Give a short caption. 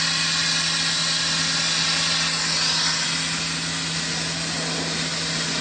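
Sandblasting wood siding: the hiss of the blast stream from the nozzle, swelling and easing as it moves, over a steady engine drone from the blasting equipment.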